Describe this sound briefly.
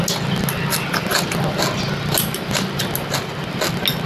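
Metal chopsticks clicking and tapping against a ceramic bowl in scattered, irregular clicks, with soft chewing of stir-fried greens between them.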